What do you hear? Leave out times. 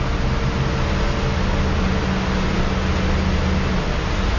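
City transit bus heard from inside the cabin while driving: the engine and drivetrain drone low and steady, the pitch shifting a few times as the bus changes speed. Tyre and road noise on the rain-wet street hiss underneath.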